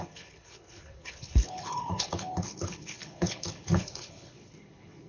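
Metal spoon stirring a thick semolina-and-curd batter in a bowl, with a series of clinks and scrapes against the bowl and wet squishing as water is worked in. A dull thump about one and a half seconds in is the loudest sound.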